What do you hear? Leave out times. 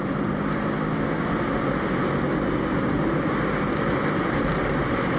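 Motorcycle engine idling.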